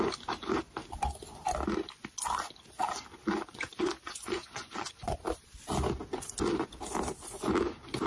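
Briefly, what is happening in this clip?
Close-miked chewing of a mouthful of chalk.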